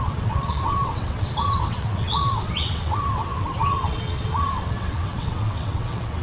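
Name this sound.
bird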